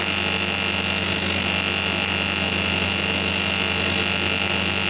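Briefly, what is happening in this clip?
AC TIG welding arc on cast aluminium, a steady buzzing hiss over the Hobart Beta-Wave 320 welder's hum.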